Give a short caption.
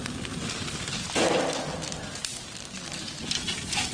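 Open wood fire crackling under whole eggplants charring on a grill rack.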